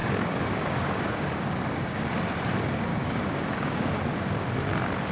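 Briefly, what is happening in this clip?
Steady helicopter rotor and engine noise, shifting in level at a few points and loudest in the last part.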